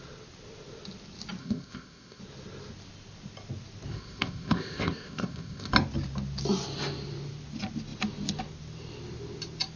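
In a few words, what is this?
ratchet wrench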